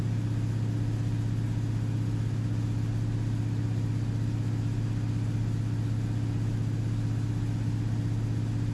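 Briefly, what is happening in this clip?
Class 155 Sprinter diesel multiple unit at speed, heard from inside the passenger saloon: a steady, deep drone from its underfloor Cummins diesel engine and running gear, with no change in pitch.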